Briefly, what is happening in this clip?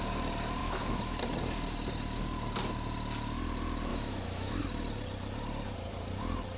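Kawasaki ZX-12R's inline-four engine running steadily at low speed, with small knocks now and then.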